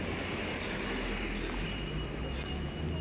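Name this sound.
traffic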